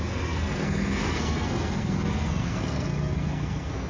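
Massey Ferguson tractor's diesel engine running steadily.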